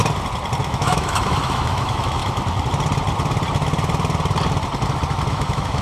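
Several small motorcycle engines idling together, just started, with a steady fast patter of firing pulses.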